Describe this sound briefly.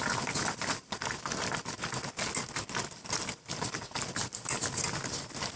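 Metal ladle clinking and scraping against a stainless steel pot as kangkong leaves are pushed down into the soup: scattered light clinks.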